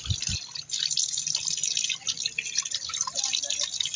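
Water running from an outdoor tap and splashing onto wet ground, an irregular patter of drips and splashes.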